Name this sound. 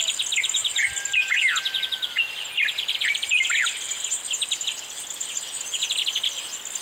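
birds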